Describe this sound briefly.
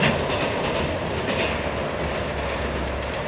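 Sanyo Electric Railway limited express train crossing a steel girder railway bridge, its wheels clattering over the rail joints with a rhythmic clickety-clack.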